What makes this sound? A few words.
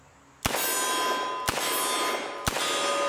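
revolver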